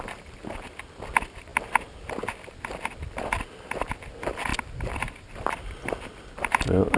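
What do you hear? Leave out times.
Footsteps crunching on a gravel road at a steady walking pace.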